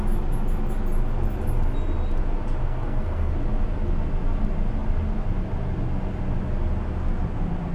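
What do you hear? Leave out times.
Elevator cab's ventilation fan running loudly and steadily in a moving hydraulic elevator, drowning out the elevator's own sound.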